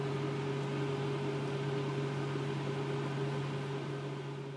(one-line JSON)
{"title": "Neringos sav., Lithuania - Navigational Tower", "date": "2016-07-31 12:07:00", "description": "Recordist: Raimonda Diskaitė\nDescription: Near a navy navigation tower near the beach on a sunny day. Industrial sound, wind and insects in the background. Recorded with ZOOM H2N Handy Recorder.", "latitude": "55.32", "longitude": "20.99", "altitude": "2", "timezone": "Europe/Vilnius"}